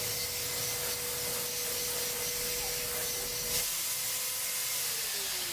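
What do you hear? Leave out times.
Vacuum cleaner running with a steady hiss and motor whine.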